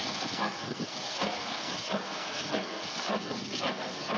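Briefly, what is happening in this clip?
BR Standard 2-6-4T steam tank locomotive working under steam.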